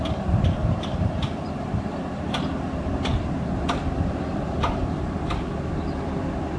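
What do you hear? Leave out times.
Jet engines of a taxiing Bombardier CRJ1000 regional jet.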